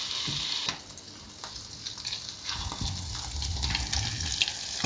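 Whiting fillets coated in seasoned cornflour sizzling skin side down in hot oil and butter in a stainless steel frying pan, with a steady hiss and sharp popping crackles. The sizzle dips briefly about half a second in, then crackles again as more fish goes in.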